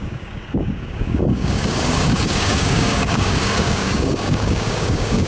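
Wind buffeting the microphone over the low running of a Subaru Outback's engine as the car drives slowly through churned mud. The wind noise grows louder about one and a half seconds in.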